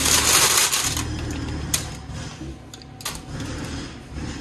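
Parchment paper rustling and crinkling as hands tuck it around freshly baked sourdough loaves on a wire cooling rack. It is loudest for about the first second, then quieter, with a few light clicks and a low hum underneath.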